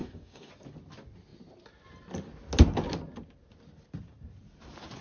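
A travel trailer's wooden interior door with a lever handle being handled and pushed shut, with one sharp knock about three seconds in and a few lighter knocks around it.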